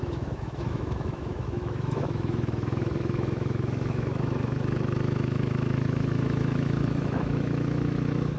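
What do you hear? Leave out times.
Motorcycle engine running steadily at cruising speed, with wind and road noise from the ride.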